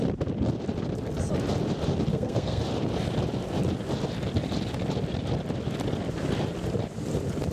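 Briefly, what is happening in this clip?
Strong gale-force wind buffeting the microphone, a dense steady rush.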